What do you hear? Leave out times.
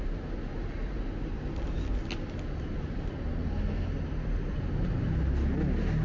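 Road traffic.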